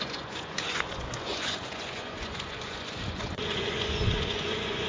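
Wind on the microphone with scattered short clicks and scuffs; about three and a half seconds in, the sound switches abruptly to a steady hum with a hiss over it.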